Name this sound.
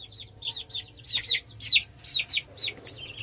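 chick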